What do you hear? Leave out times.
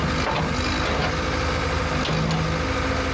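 John Deere 310D loader backhoe's turbocharged diesel engine idling steadily.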